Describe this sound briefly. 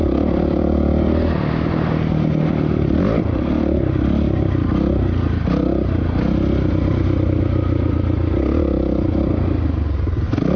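2007 Suzuki RM-Z450 four-stroke single-cylinder motocross engine being raced, its revs rising and falling over and over as the throttle is opened and chopped, with knocks and rattles from the bike over the rough dirt.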